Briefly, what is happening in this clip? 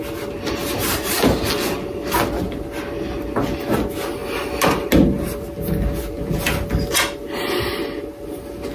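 Scattered knocks, clicks and rubbing as rubber roof rail weatherstripping is pushed and worked into the roof rail channel of a car by hand.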